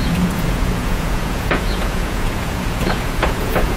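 A few faint, sharp clicks and taps from handling a small power cable with its plug and converter box: one a little before the middle, then three in quick succession near the end.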